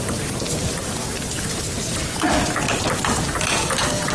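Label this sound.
table tennis ball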